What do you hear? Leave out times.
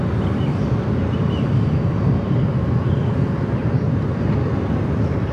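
Steady road noise from a vehicle driving along a city road, tyres and wind on the move.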